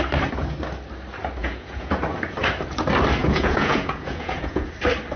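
Large goats moving and jostling on a wooden slatted floor: irregular knocks of hooves on the boards with scuffling, busiest about two and a half to four seconds in.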